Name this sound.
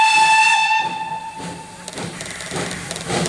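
steam locomotive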